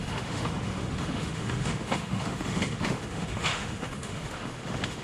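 Small hard wheels of a loaded delivery trolley rolling over a rough, potholed surface: a steady low rumble with irregular knocks and rattles.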